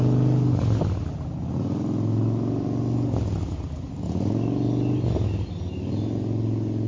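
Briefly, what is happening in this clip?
Harley-Davidson V-twin motorcycle engines running.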